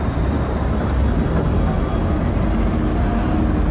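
Hong Kong double-decker electric tram running along the street, heard from the upper deck: a steady low running noise mixed with surrounding road traffic.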